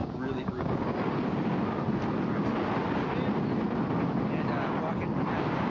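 Strong desert wind, blowing a sustained 30 to 40 miles an hour, buffeting the microphone: a loud, steady rush of wind noise.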